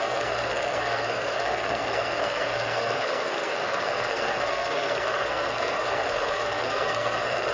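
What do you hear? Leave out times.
Film projector running with a steady mechanical whirr and clatter.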